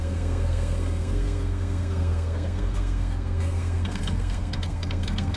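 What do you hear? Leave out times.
Diesel engine of a Volvo EWR150E wheeled excavator running steadily.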